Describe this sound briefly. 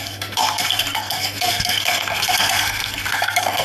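Eggs being beaten by hand in a bowl: a utensil swirling through the liquid and clicking quickly and irregularly against the sides of the bowl.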